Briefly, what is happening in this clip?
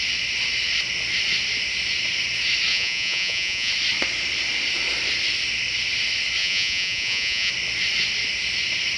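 Crickets chirping in a steady night chorus, a continuous high trill. A few faint clicks come through now and then.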